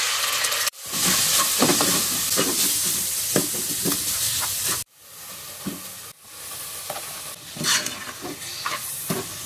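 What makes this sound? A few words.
frying food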